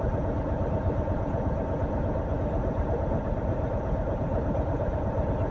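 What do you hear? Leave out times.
Diesel train engine idling steadily, with a constant hum over a low rumble.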